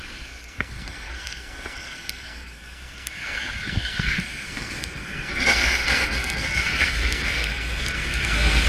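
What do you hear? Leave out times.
A snowboard sliding and carving over snow, a steady rushing scrape, with wind buffeting the microphone at low pitch.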